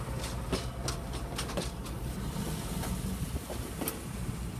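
HO-scale model passenger cars rolling past on a layout, their metal wheels clicking irregularly over rail joints above a steady low hum.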